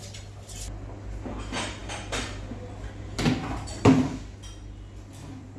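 Restaurant dining-room clatter: dishes and cutlery clinking and knocking, with two louder knocks a little past the middle, over a steady low hum.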